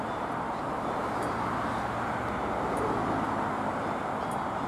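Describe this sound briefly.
Steady city road traffic: cars driving past, with a Melbourne A-class tram running along its track on the curve.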